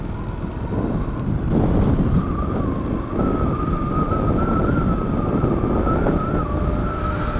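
Honda motorcycle under way on a winding mountain road, heard from the rider's onboard microphone: a steady engine and wind rumble with a wavering high whine running over it, which steps up a little in pitch about one and a half seconds in. A brief hiss comes near the end.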